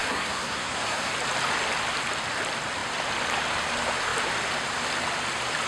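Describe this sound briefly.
Small, gentle waves washing in over wet sand in shallow water at low tide, a steady, even hiss of water.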